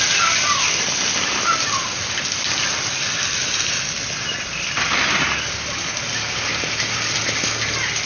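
Chicken pieces sizzling and spitting on a wire grill over a charcoal fire: a steady crackling hiss.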